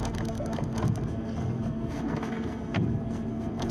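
Steady hum of running machinery with one constant low tone, under scattered light clicks and taps of small metal parts, the laser cutter's lens holder, being handled and refitted.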